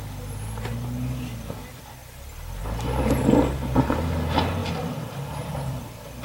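Jeep engine revving up and down in waves as it crawls up a steep, rocky dirt slope, loudest about halfway through while its tires spin and spray dirt, with a few sharp knocks as the wheels climb a rock ledge.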